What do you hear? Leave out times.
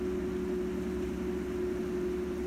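Harbour passenger ferry's engines and propellers running under power, a loud, steady droning hum, with the wash churning the water beside the hull.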